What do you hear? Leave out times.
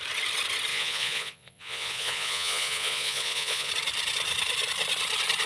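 Toy RC off-road cars' small electric motors and plastic gears whirring as their wheels spin over gravel and throw dirt, running in stop-start bursts with many short pauses.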